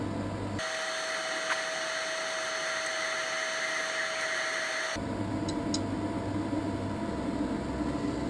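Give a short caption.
Monoprice MP Select Mini 3D printer homing.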